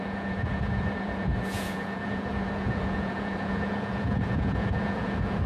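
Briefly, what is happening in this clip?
Steady mechanical hum and hiss with a few irregular low thumps. A handful of brief, high scratchy sounds come from a marker writing on a whiteboard.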